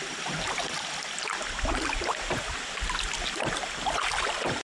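Kayak paddle strokes in calm creek water: irregular small splashes and drips as the blade dips and lifts, over a light trickle of water. The sound cuts off suddenly just before the end.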